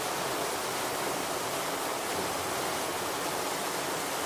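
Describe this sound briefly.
Rushing stream: a steady, even rush of running water that does not change, with no separate splashes or other events.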